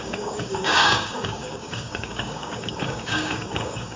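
Hands pressing pizza dough flat in a pan, making light irregular clicks and taps, with two brief swishes: one about a second in and one near the end.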